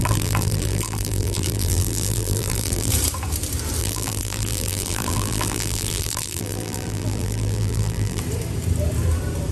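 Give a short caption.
Rice-cake sticks sizzling in hot oil in a small square frying pan.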